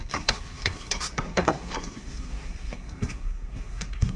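Light plastic clicks and taps from hands handling wiring and trim at a van's door and dash: a quick run of them in the first two seconds, then a few scattered ones, over a low steady rumble.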